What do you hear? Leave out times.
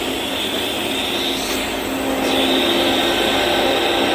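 A small electric motor running steadily with a hum and a higher whine.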